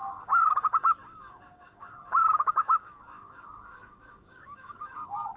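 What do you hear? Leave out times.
Zebra dove (perkutut) singing.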